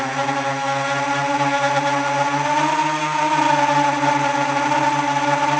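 Brushless motors and propellers of a 7-inch FPV quadcopter whining steadily in flight, heard from the onboard camera, the pitch wavering slightly with throttle changes.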